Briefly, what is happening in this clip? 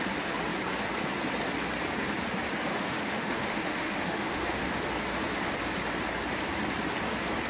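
Mountain valley stream running over rocks: a steady, even rush of flowing and splashing water.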